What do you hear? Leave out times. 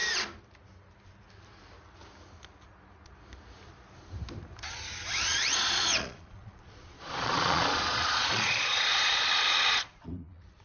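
Cordless screwdriver driving screws into the shed's wooden floor.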